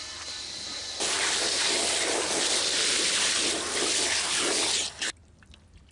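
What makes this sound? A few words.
water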